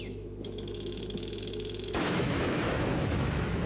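Automatic gunfire: a fast, even run of shots, then about halfway a sudden, much louder and denser stretch of firing.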